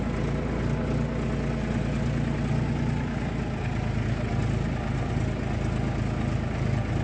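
Diesel engine of farm machinery running steadily at low revs, an even low hum with no change in pitch.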